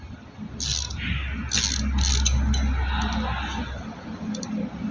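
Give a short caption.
Spinning fishing reel being cranked by hand after servicing.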